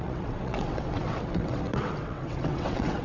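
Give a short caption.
Cardboard shipping box being cut open with a knife and its flaps pulled back: scraping and rustling cardboard with a few sharp knocks.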